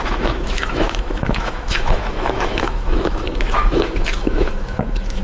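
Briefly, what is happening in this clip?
Close-miked crunching and chewing of shaved ice coated in matcha powder: a dense, continuous run of crisp crackles and crunches.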